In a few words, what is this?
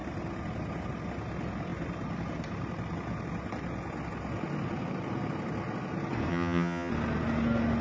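loader engine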